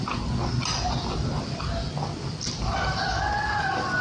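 A rooster crows faintly once, a single call lasting over a second near the end. Before it, a couple of light clicks of a metal spoon against a glass plate.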